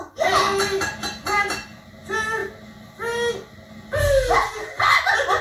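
Rag-doll puppet characters chattering in wordless gibberish and giggling, with a short low thud about three and a half seconds in, heard through a TV speaker.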